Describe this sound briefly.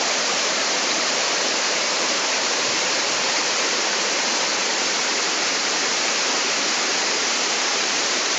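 A waterfall pouring down over rock slabs: a steady rush of whitewater, even and hissy, with no change in level.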